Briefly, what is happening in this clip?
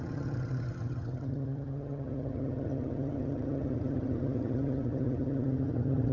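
Straight-piped BMW E39 M5's 4.9-litre V8 exhaust, heard from inside the cabin while accelerating.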